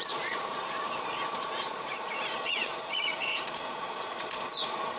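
Birds chirping in short calls over the steady whir of a Florabest tabletop charcoal grill's battery-powered fan, run at its highest setting, with scattered sharp clicks.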